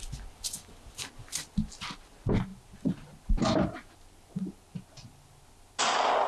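Footsteps crunching irregularly through snow and brush for about five seconds. Then, near the end, a sudden loud rushing hiss cuts in and slowly fades.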